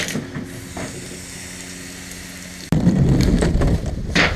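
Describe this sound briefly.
A string of knocks, clicks and clinks from the parts of a homemade Rube Goldberg machine.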